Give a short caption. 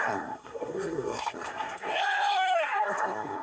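African wild dogs and a spotted hyena squabbling at a kill: high-pitched squeals and yelps.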